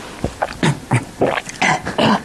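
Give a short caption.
A wine taster slurps air in through a mouthful of wine.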